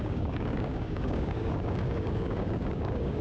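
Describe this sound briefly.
Side-by-side UTV engine heard from inside the cockpit while driving hard on a dirt track, with a constant rumble of engine, tyres and wind.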